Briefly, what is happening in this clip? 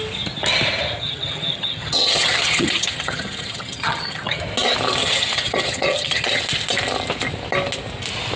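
Peanuts frying in a little oil in a metal kadai, sizzling, while a metal spatula stirs and scrapes them against the pan.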